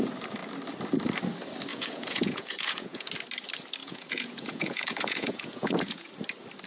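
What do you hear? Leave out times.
Irregular light clicks, taps and small rattles of hands fitting a tablet mount and its USB cable onto a motorcycle's handlebar area.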